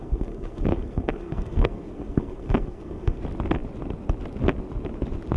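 Footsteps on a hard tiled floor, about two steps a second, over the low hum of a large hall.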